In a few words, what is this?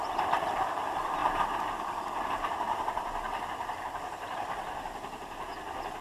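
steam locomotive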